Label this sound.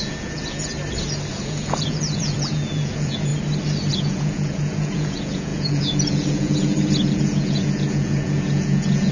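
bird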